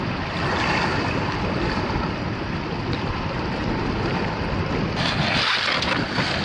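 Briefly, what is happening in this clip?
Sea water washing and lapping against shoreline rocks.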